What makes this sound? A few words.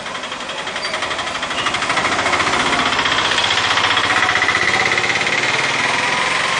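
engine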